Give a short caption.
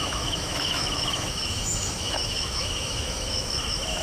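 Insects trilling in a steady chorus: a continuous pulsing buzz and a higher chirp repeating in quick runs. Now and then a faint short tick or crack.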